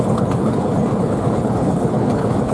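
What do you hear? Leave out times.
Air horn of an Alco WDM-3D diesel locomotive sounded from inside its cab in three blasts.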